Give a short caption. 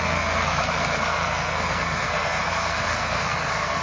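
John Deere 8R-series tractor's diesel engine running steadily as the tractor drives off.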